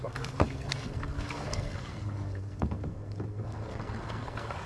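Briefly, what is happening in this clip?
Water splashing and sloshing around a kayak as brown pelicans flap and thrash beside it, broken by bursts of a man's laughter and exclamations.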